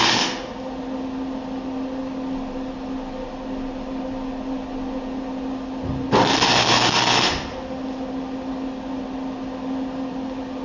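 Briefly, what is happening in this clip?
Electric arc welding on steel.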